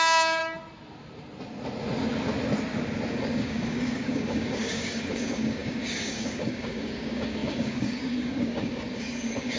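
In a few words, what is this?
train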